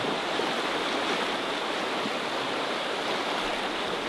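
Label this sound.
river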